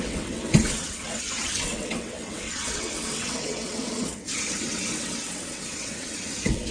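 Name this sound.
faucet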